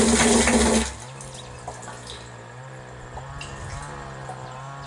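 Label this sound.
liquid pouring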